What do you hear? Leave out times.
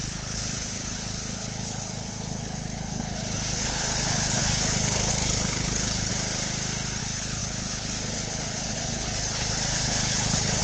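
Bolens riding lawn mower engine running steadily under way.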